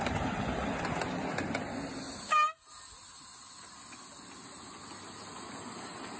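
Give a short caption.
Miniature railway carriages rumbling past with scattered clicks from wheels on rail joints.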